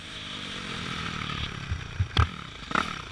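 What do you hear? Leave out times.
Dirt bike engine coming off the throttle, its note falling away as the bike coasts, with a series of sharp knocks and clatters as it rolls over rough ground.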